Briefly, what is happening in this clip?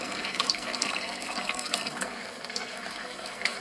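Water jetting steadily from a small bent nozzle onto water-repellent coated umbrella fabric, a constant hissing splatter.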